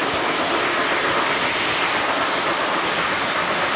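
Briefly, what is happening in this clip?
Steam train running, heard from an open carriage window: a steady rushing noise of the moving train.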